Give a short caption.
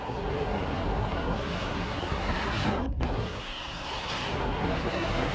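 Freefall wind rushing over a helmet camera's microphone, a loud steady roar.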